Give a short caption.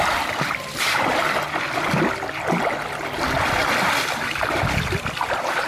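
Shallow muddy water splashing and sloshing in irregular bursts as a person wades through it and works a woven basket in and out of the water by hand.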